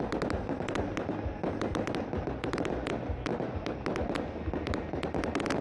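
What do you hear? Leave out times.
Aerial fireworks bursting.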